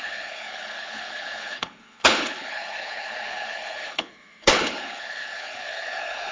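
Cordless brad nailer driving brad nails through a tin backsplash panel: two sharp shots about two and a half seconds apart, each followed by about two seconds of steady motor whine that then stops.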